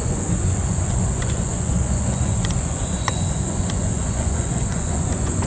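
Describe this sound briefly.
Steady high drone of insects over the low rumble of an approaching Strasburg Rail Road steam train.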